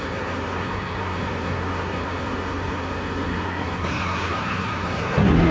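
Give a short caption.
Concrete mixer truck's diesel engine running steadily, a low even hum.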